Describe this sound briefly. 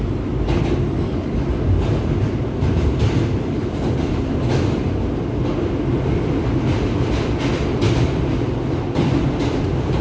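Inside an R160 subway car as it runs: a steady rumble from the train with scattered sharp wheel clicks.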